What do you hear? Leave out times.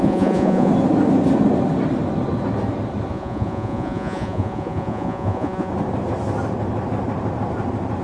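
Running sound inside a JR Kyushu 305 series electric train's motor car: wheel and track noise with some rail clicks.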